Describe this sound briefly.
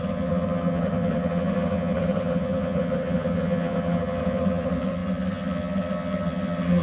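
FPV quadcopter's brushless motors whining steadily, heard through the onboard camera.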